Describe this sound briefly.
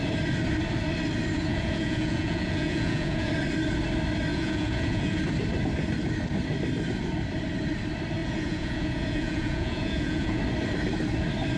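Empty coal wagons of an Aurizon push-pull coal train rolling past, their wheels running on the rails in a continuous, steady noise with several steady high ringing tones over it.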